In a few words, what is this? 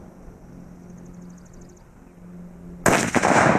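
rifle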